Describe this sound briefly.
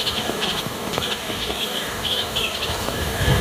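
Honeybees buzzing steadily around the hive, with scattered small clicks and a couple of soft low rumbles.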